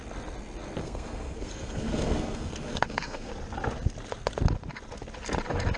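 Mountain bike descending a dirt trail at speed: tyres rolling over dirt and wind on the microphone make a steady low rumble, while the bike rattles and knocks over bumps, with sharper knocks from about three seconds in.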